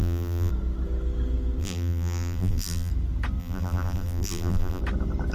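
Water bubbling in a glass bong as smoke is drawn through it: a low, rapid, steady gurgle. A few sharp clicks sound about two, three and nearly four and a half seconds in.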